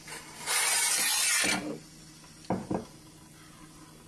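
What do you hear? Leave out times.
Klarstein BellaVita espresso machine: a click as the steam knob is turned.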